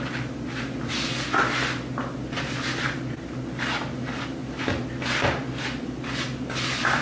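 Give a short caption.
A spatula scraping and knocking against a mixing bowl as thick cookie dough is stirred by hand, in irregular strokes with three louder knocks.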